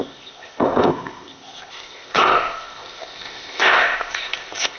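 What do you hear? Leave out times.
A run of sharp wooden knocks as planks are split into kindling.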